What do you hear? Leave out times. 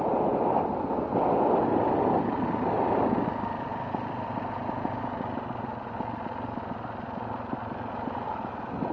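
Off-road motorcycle engine running continuously while riding a dirt forest trail, mixed with rushing wind noise on the microphone.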